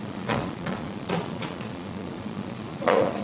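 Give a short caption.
Scattered knocks and clatters of dishes and kitchen items being handled and set down on a countertop, over a steady background hum.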